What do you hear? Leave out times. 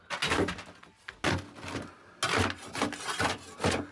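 A hand scraper scraping and knocking against the baked clay wall of a tandoor as flatbread loaves are pried off, making a rapid, irregular series of scrapes and clicks.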